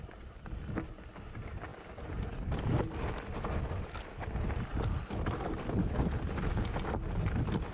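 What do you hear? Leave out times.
Mountain bike rolling fast down a steep, loose, rocky trail.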